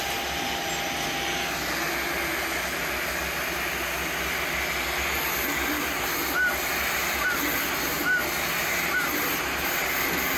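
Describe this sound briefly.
Anycubic Kobra 2 Max 3D printer running a print: a steady whir of fans and stepper motors.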